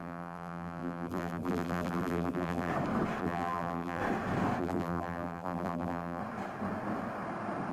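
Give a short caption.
Wegmann-built tram running along its track.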